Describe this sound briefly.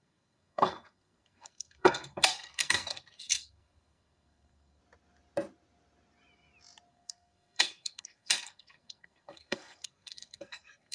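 Small plastic and metal parts of a model railway coach being handled and taken apart by hand on a table.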